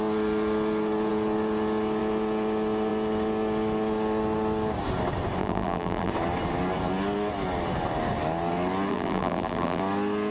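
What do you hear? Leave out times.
Racing snowmobile engine run hard around an ice oval, heard from on board. It holds a steady high pitch down the straights.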